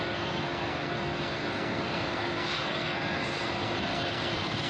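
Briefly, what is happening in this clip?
KRL electric commuter train running into the station with a steady hum and rumble.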